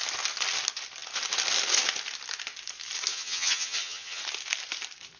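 Small clear plastic packets of resin diamond-painting drills crinkling and rustling as they are shuffled in the hands, with the beads rattling faintly inside; louder over the first two seconds, then softer.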